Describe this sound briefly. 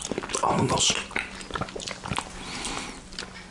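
Close-miked chewing and biting of iced gingerbread (Lebkuchen) by two people: dense, irregular small crunches and wet mouth clicks.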